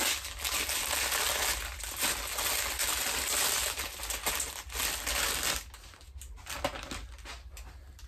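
Plastic packaging crinkling and rustling as a garment is worked out of its bag by hand, busy for about six seconds and then quieter.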